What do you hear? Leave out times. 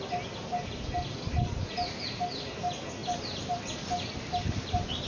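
Outdoor bird ambience.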